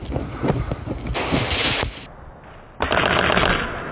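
Scattered sharp clicks and a short hissy rush, then about three seconds in a quick burst of full-auto airsoft rifle fire, a rapid string of shots lasting under a second.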